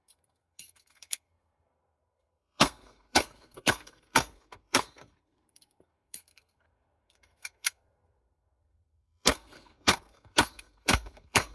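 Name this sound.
pistol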